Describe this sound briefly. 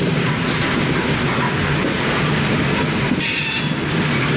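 Freight train hopper cars rolling past on a curve, with a steady rumble of steel wheels on rail. High-pitched wheel flange squeal comes and goes several times as the wheels grind against the curved rail.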